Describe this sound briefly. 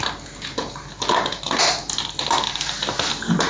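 Boxer dog gnawing and tugging at a chew bone held in a person's hand: irregular crunching and clicking of teeth on the bone, with a few short snorts.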